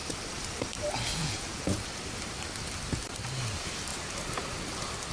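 Wood campfire crackling: a steady hiss scattered with sharp pops, a few of them louder than the rest.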